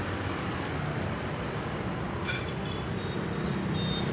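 Steady road traffic with engines running close by, swelling a little near the end. There is one short metallic clink a little past halfway.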